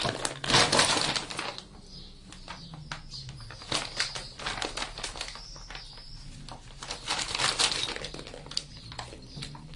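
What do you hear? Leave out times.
A ferret rummaging and playing among its toys: irregular rustling and crinkling of a fabric play tunnel and toys, with scattered light clicks and knocks. The rustling comes in louder spells now and then.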